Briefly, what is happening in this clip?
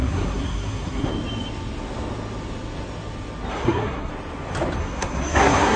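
81-717/714 metro train slowing to a stop at a station platform.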